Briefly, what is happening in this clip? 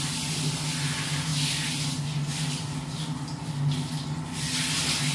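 Handheld shower head spraying water onto a small dog's coat: a steady hiss of running water that dips briefly a couple of times, over a low steady hum.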